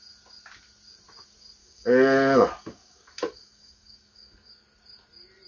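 A cricket chirping steadily in rapid, evenly spaced pulses, with a man saying "hello" about two seconds in and a sharp click about a second later.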